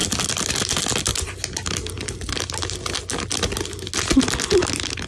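Plastic bag of glitter crinkling and crackling in the hands as the glitter is shaken out. The crackles come in a dense run, thin out in the middle, and pick up again near the end.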